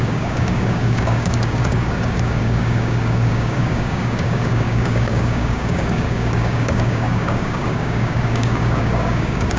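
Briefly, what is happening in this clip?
Computer keyboard being typed on: irregular key clicks over a steady low hum.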